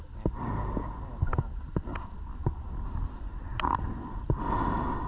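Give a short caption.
Underwater scuba diver's breathing.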